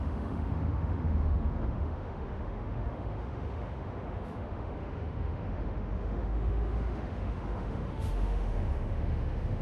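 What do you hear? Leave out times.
City road traffic: cars and other vehicles driving past on a wide multi-lane street, a continuous rumble that swells and fades as vehicles go by.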